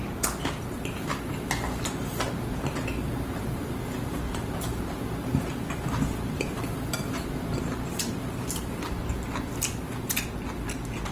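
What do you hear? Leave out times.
Chopsticks clicking and tapping against ceramic bowls and plates during a meal, with chewing and handling of food in a cabbage-leaf wrap, scattered short clicks over a steady low hum.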